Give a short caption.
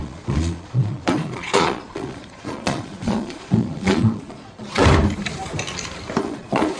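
Scattered knocks and clatters in a quiet room, about half a dozen at uneven intervals.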